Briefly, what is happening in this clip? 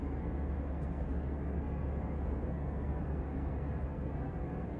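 Steady cabin noise of an Airbus A320 in flight: a constant low drone of engines and airflow heard from inside the passenger cabin.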